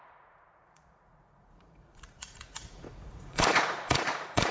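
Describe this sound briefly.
CZ Scorpion EVO 3 9mm pistol-caliber carbine fired semi-automatic in quick strings.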